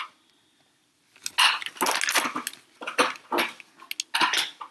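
Clear plastic packaging crinkling and rustling as it is handled, in irregular crackly bursts that begin about one and a half seconds in.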